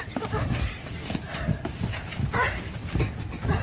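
Boxing gloves thudding on gloves and headgear, and sneakers scuffing on the ring canvas, as two boys spar: a string of irregular short knocks, with two brief voice sounds near the start and past the middle.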